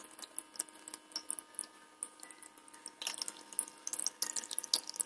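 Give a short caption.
Small battery-pump bottle fountain running.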